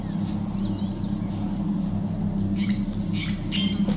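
Birds chirping: a faint twittering call about half a second in and a quick run of short high chirps near the end, over a steady low hum.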